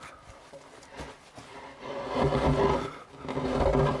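A heavy wooden timber beam being dragged off a pickup's tailgate, scraping and rumbling in two loud stretches in the second half.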